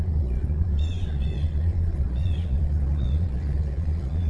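Small birds calling: about six short, arching, high chirps spread over a few seconds, over a steady low rumble.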